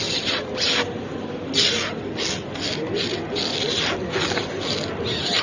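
Crinkly plastic packet rustling and crackling in short, irregular shakes, about two a second, which stop about five and a half seconds in.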